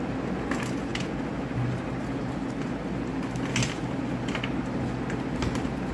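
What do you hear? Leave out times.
A knife blade cutting and breaking off thin flakes of pink Lux bar soap, giving scattered crisp cracks and snaps.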